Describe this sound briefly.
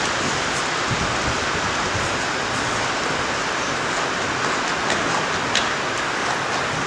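Heavy rain pouring on the metal roof of an indoor riding arena, heard from inside as a steady hiss.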